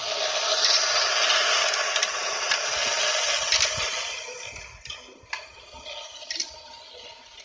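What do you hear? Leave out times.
Technofix Car Elevator 266 tin toy running: its drive mechanism whirring in long stretches while small tin cars roll and rattle along the tin ramps, with sharp clicks and clatters as the elevator arm lifts and releases them.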